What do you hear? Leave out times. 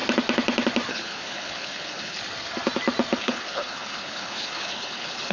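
Shoebill clattering its bill.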